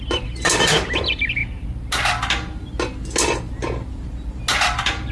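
Small metal buckets clinking and knocking as they are handled and set down on a wooden toy trailer, in several light clatters spread over a few seconds, over a steady low hum.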